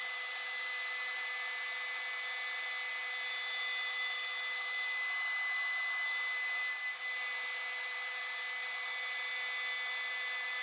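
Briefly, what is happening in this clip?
Homemade CNC router surface-milling (flattening) its wooden spoilboard, the router spindle cutting steadily with a vacuum cleaner sucking up the chips at the cutter: an even whine over a constant hiss.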